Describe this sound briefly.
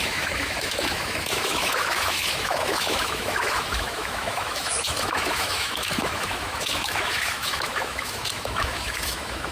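Feet wading through a shallow creek.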